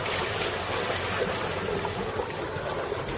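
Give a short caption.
Wind buffeting the microphone over the rush of water and a low engine hum from a boat under way.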